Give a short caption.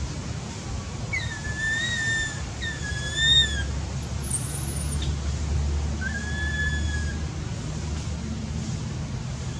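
Baby macaque giving high-pitched, drawn-out coo calls, about five of them with pauses between, the distress calls of an infant looking for its mother.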